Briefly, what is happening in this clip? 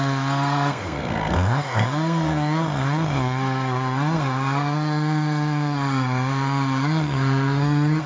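Chainsaw running hard while ripping lengthwise along a cedar log slab, its engine pitch repeatedly sagging as the chain bogs in the cut and climbing back as the load eases.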